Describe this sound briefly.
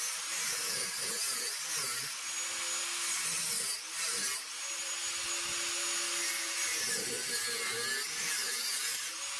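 Scattered light knocks and clicks of workpieces being handled and set on a table saw's sliding table.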